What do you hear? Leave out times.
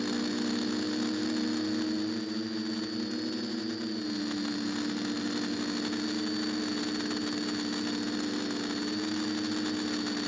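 Quadcopter's electric motors and propellers whirring steadily in flight, heard from the onboard camera.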